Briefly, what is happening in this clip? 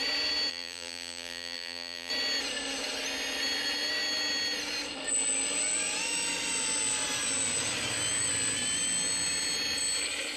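Electric hydraulic pump of an RC hydraulic excavator (Kabolite 336) whining continuously as the boom and bucket work.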